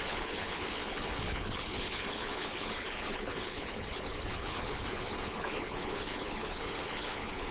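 Mutton pieces sizzling steadily in oil and spices in a kadai as a spatula turns them over, with a few faint scrapes: the meat is being sautéed (kosha) in its masala.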